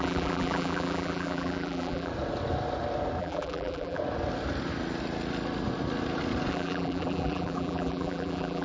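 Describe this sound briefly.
Harbor Freight Predator 212 single-cylinder engine running steadily under load as a 1989 Wheel Horse garden tractor drives along.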